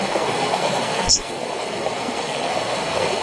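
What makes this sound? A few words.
seedeater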